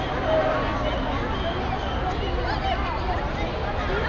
Working on our (O+A) installation "Resonating Mexico City we encountered a Boy Scouts Parade next to our venue at Laboratorio Arte Alameda